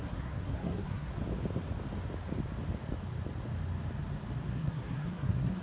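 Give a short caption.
Wind rumbling and buffeting on the microphone of a moving vehicle in motorbike and car traffic.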